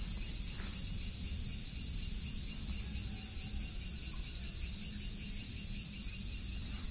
Dingfu, Linkou Dist. - Cicadas cry
Cicadas cry, birds, In the woods
Sony PCM D50